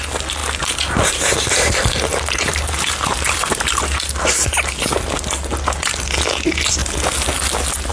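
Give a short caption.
Close-miked eating of sticky braised pork trotters: a dense, irregular run of wet chewing, biting and mouth smacks, with gelatinous skin and meat pulled apart by gloved hands.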